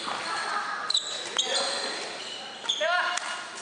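Sneaker soles squeaking on a hardwood gym floor: several short, high squeaks and a rising squeak about three seconds in. There are scattered light knocks and voices, echoing in a large hall.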